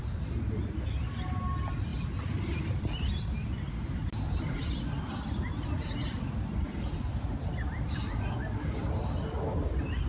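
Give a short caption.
Small birds chirping faintly here and there over a steady low outdoor rumble, with a few soft knocks.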